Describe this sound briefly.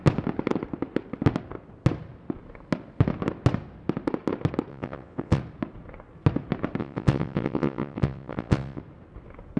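Fireworks finale.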